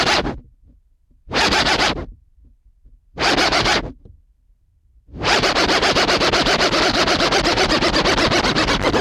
Simple vinyl record scratches using a turntable.